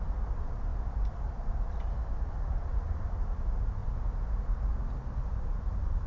18:50 Berlin, Alt-Friedrichsfelde, Dreiecksee - train junction, pond ambience
Deutschland, 20 March 2022, ~20:00